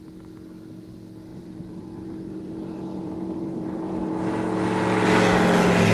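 Evektor light sport aircraft's Rotax 912 engine and propeller at full power on its takeoff run. A steady engine note grows louder as the plane approaches and lifts off, and is loudest near the end.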